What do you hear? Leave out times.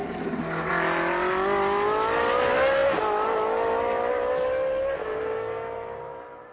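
Ferrari P80/C race car's twin-turbo V8 accelerating hard, its pitch climbing through each gear and dropping abruptly at several upshifts.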